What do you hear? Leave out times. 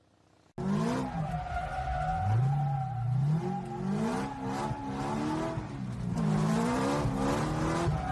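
Car engine revving up and down again and again while the car is drifted, heard from inside the cabin.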